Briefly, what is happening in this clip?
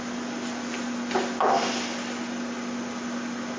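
Knocks of a chair and table as a person sits down at the table.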